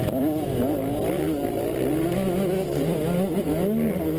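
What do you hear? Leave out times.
KTM 125 SX single-cylinder two-stroke motocross engine revving hard, heard from on the bike. Its pitch climbs and drops over and over with throttle and gear changes.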